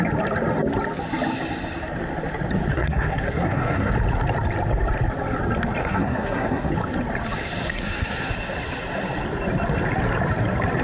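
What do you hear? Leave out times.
Underwater recording of scuba breathing: a continuous bubbling and gurgling of exhaled air from the divers' regulators.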